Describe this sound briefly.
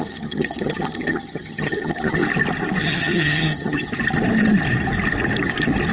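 Scuba diver breathing through a regulator underwater.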